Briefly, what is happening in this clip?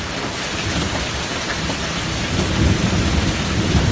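Steady rain falling.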